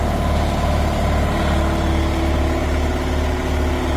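Large shop air compressor running, loud, with a steady deep pulsing drone.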